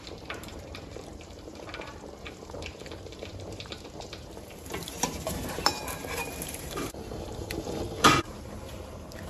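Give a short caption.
Pot of chickpea stew simmering, with quiet bubbling and crackling.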